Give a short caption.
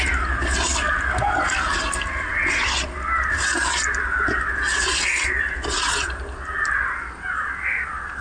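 Wet squelching and clicking of hands kneading cauliflower florets in thick cornflour and chilli batter in a clay pot, as short irregular clicks throughout. Behind it, a continuous chorus of bird calls.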